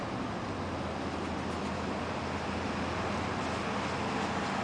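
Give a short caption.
Steady traffic noise with the low, even hum of an idling engine.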